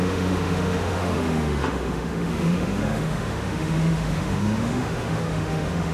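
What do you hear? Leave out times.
Off-road 4x4's engine running near idle.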